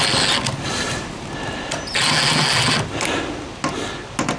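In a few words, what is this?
impact driver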